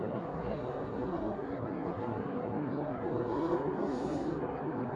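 Steady low rumble of outdoor background noise, with a faint steady hum coming in about halfway through.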